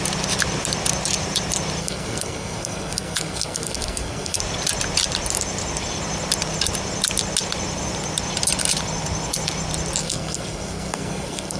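Irregular sharp metallic clicks of .380 ACP cartridges being pressed one by one into a Bersa Thunder 380 pistol magazine, with the loose rounds clinking together in the hand.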